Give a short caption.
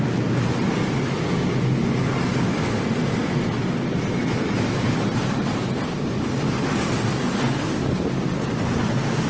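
Freight train of flat wagons loaded with steel bars rolling past at close range: a loud, steady rumble of steel wheels on rail, with high-pitched wheel squeal that comes and goes.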